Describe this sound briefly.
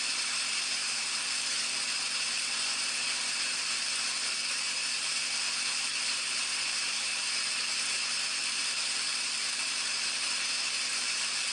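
Electric arc discharge from an electrode in salted water, sizzling as a steady, harsh hiss that stays at one level throughout.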